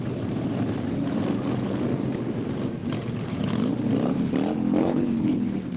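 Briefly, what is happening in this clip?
A procession of motorcycles, mostly Harley-Davidson V-twin cruisers, riding slowly past one after another, their engines running in a steady, overlapping drone.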